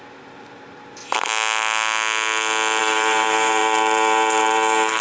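AC TIG welding arc on aluminum: a steady, harsh buzz that starts abruptly about half a second in. It grows a little louder as the foot pedal is eased on, then cuts off suddenly near the end as the tack is finished.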